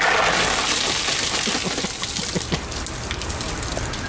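Ice water poured from a plastic protein jug splashing over a person's head and onto the ground. It starts as a sudden rush of splashing, loudest in the first second or so, then tapers off into scattered drips.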